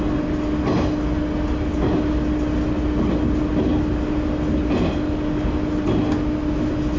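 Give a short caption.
Tosa Kuroshio Railway 9640-series diesel railcar running along the line: a steady hum over wheel-and-track rumble.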